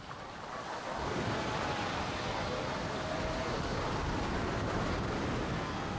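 Ocean waves washing in the shallows, then louder, steady surf breaking over rocks from about a second in, dropping away suddenly near the end.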